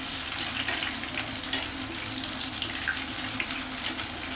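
Bread cutlets shallow-frying in hot oil on medium heat: a steady sizzle with small crackling pops, while they are turned over in the pan with a knife.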